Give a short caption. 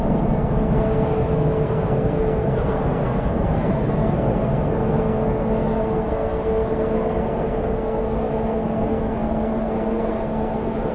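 Ro-ro passenger ferry Pride of Hull's engines and machinery running, a steady drone with several steady humming tones.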